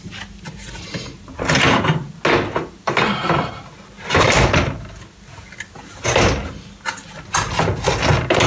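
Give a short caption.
Knocks, thuds and scraping of sheet metal and plastic as a Siemens dishwasher's stainless-steel tub is lowered and settled onto its base.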